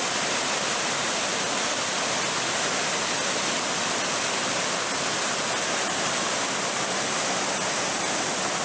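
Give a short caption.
Waterfall and cascading mountain stream.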